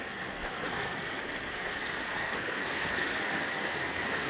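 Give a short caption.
River rapids in high flood.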